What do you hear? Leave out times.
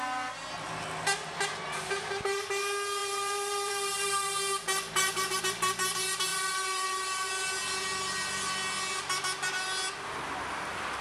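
Air horns of passing trucks sounding: one long held horn note.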